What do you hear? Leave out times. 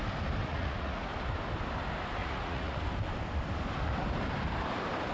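Small waves washing onto a sandy shore, with wind buffeting the microphone in a steady low rumble.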